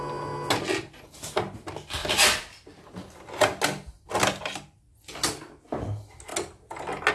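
A steady hum cuts off about half a second in, followed by a string of irregular plastic-and-metal clicks and knocks as the bobbin cover and bobbin-case area of a CNY portable embroidery machine are handled by hand.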